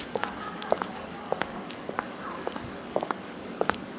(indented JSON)
{
  "title": "Barfüßerstraße, Göttingen, Germany - Sound of footfalls",
  "date": "2020-08-30 15:15:00",
  "description": "Recorder: SONY IC recorder ICD-PX333\nfootfalls, laughter, wind blowing leaves, etc.",
  "latitude": "51.53",
  "longitude": "9.94",
  "altitude": "156",
  "timezone": "Europe/Berlin"
}